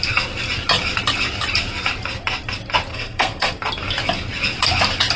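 Small wire whisk stirring dry flour in a shallow plate, its wires ticking and scraping against the plate in quick, irregular strokes.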